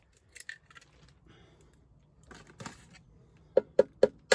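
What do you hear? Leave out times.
Eggs being cracked: light clicks of shell early on.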